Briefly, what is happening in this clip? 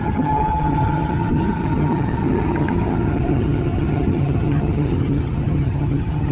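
Electric multiple-unit passenger train passing close by at low speed.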